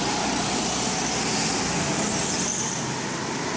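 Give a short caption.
Go-karts running laps on an indoor track: a steady motor drone whose pitch slowly rises and falls as karts speed up and pass.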